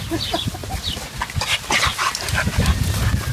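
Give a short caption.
Dogs playing and moving about, with scattered short knocks and rustles.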